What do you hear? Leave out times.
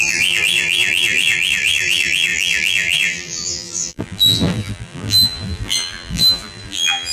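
A wild samyong songbird singing.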